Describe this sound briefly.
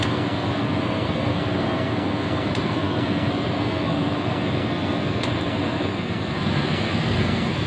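Diesel-electric locomotive idling while standing, a steady engine and cooling-fan drone heard at close range.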